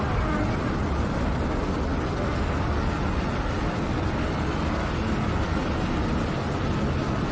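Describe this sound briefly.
A dense, steady wall of droning noise with a deep rumble underneath and faint held low tones, from a dark ambient soundscape track.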